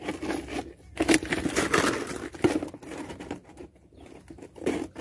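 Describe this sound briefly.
Thin plastic water-bottle container crinkling and crackling as it is gripped and shifted by hand.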